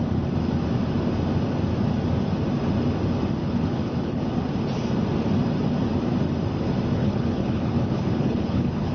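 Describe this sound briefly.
Steady cabin noise of a jet airliner in flight: engine and airflow noise heard inside the passenger cabin, a loud, even, mostly low-pitched drone.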